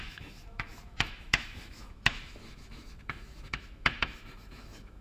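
Chalk writing on a chalkboard: irregular sharp taps and short scratchy strokes as words are written out.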